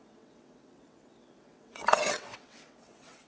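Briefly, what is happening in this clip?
Sharp metallic clanks and clinks at irregular intervals.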